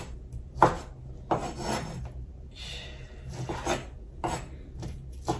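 Kitchen knife cutting raw pork on a wooden cutting board: scraping, sawing strokes through the meat and about half a dozen sharp knocks of the blade on the board at uneven intervals.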